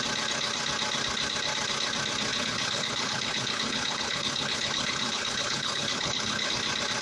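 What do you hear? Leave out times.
Volkswagen Polo Sedan's 1.6 CFNA four-cylinder petrol engine idling with a rapid, even knock. The knock appeared at about 80,000 km.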